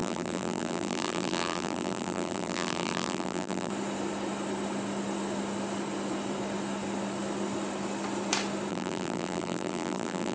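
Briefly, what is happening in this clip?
Bench polishing motor running steadily with a buffing mop while a watch case is buffed, a constant hum with one strong steady tone.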